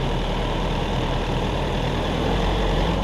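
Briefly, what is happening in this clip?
Kioti RX7320 utility tractor's diesel engine running as the tractor drives, heard from the operator's seat.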